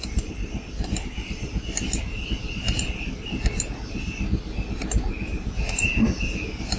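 Computer mouse button clicking in quick press-and-release pairs, about once a second, while brush strokes are drawn on screen.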